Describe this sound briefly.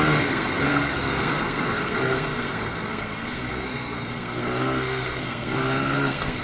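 Dirt bike engine being ridden on a trail.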